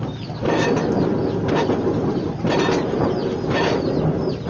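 Blacksmith's hammer striking metal at the forge, one ringing blow about every second. Small birds chirp throughout.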